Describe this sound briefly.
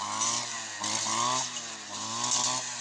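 Petrol brush cutter running hard while cutting through weeds and scrub.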